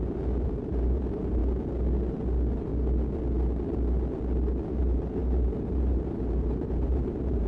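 Morphic-field audio track: a loud, steady low rumble of noise, with everything above the low range cut off, over a deep hum that pulses about twice a second.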